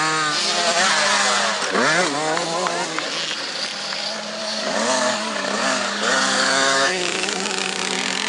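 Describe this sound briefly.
Small two-stroke engines of children's mini motocross bikes revving hard on a dirt track, one bike after another. The buzzing pitch climbs and drops again and again with throttle and gear changes.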